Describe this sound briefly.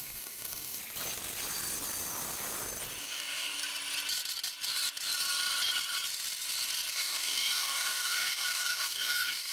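Benchtop bandsaw cutting the profile of a quarter-inch 80CrV2 steel knife blank: a steady hiss of the blade through the steel over a constant hum, with high ringing tones.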